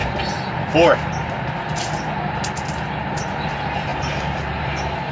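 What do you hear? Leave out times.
A person doing burpees on a concrete patio, with scattered sharp taps of hands and shoes on the slab over steady outdoor background noise.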